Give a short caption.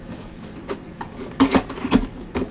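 Handling of a cardboard card box and foil-wrapped baseball card packs: scattered sharp taps, clicks and rustles.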